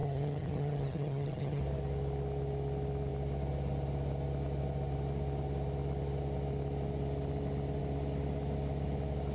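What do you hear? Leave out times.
Cessna 172R's four-cylinder Lycoming engine and propeller running steadily in flight, heard inside the cockpit as a loud, even drone that holds one pitch.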